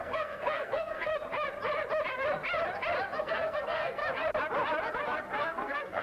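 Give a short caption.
Several young men laughing together, many voices overlapping without a break.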